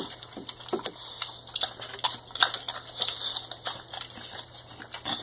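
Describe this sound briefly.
Boxer dog eating wet meat, gravy and cheese from a plastic plate.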